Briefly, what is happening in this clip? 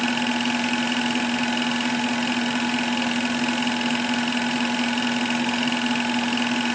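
Sears 'Tower' film projector running with a steady mechanical hum of motor and fan, its pitch unchanging.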